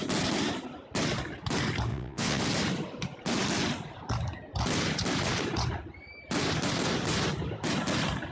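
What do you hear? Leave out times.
Fireworks display.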